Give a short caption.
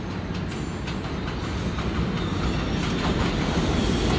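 An R179 subway train rumbles in, growing louder as it draws alongside.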